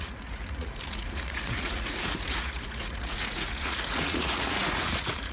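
Plastic packaging and bubble wrap crinkling as they are handled, with lots of small crackles that grow louder in the second half.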